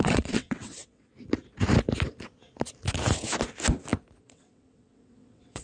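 Handling noise: a run of clicks and rustles in clusters, fading out about four seconds in.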